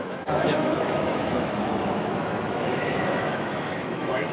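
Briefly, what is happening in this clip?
Indoor shop room noise: a steady hiss with faint, indistinct voices in the background.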